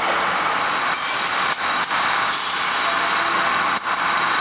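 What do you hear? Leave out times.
Steady workshop machinery noise, with a few sharp metallic clicks and clinks from steel mould parts and bolts being handled.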